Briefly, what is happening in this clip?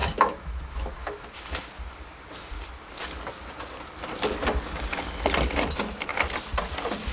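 A metal wheelbarrow loaded with compost, a pitchfork lying in its tray, being lifted and pushed over straw mulch.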